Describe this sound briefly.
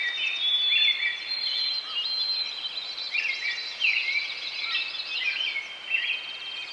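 Many birds calling over one another in short sliding calls.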